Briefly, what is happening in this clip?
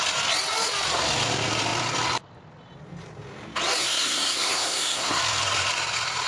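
Handheld electric circular saw cutting through a laminated plywood sheet, its motor whine wavering under load.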